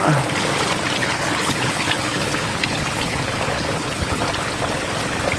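Water trickling and sloshing steadily as hands move through a net of small fish and green plant matter sitting in shallow water. A few faint ticks and splashes are heard over it.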